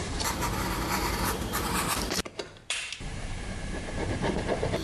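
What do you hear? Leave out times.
A utility knife blade cutting and scraping through leather, in several short takes with abrupt changes between them.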